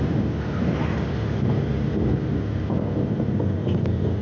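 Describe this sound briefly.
Outdoor ambience: wind rumbling and buffeting on a phone microphone over general street and crowd noise.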